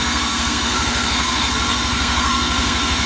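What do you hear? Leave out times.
Sawmill band saw running steadily as planks are fed through it: a constant machine drone with an even, engine-like throb underneath and a few fixed steady tones.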